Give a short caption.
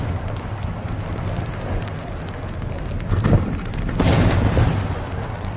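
Aerial firework shells going off: two pairs of loud booms.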